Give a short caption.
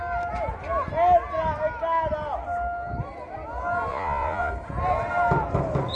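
Many young voices shouting and calling out together across an outdoor handball court.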